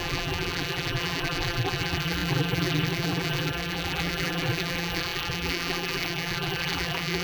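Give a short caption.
Steady low mechanical hum over a constant hiss.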